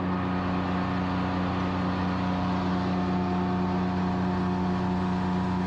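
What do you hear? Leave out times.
A 1953 Detroit Diesel two-stroke power unit running a 1940s Corley sawmill, holding a steady speed with no change in pitch, so the saw is not cutting.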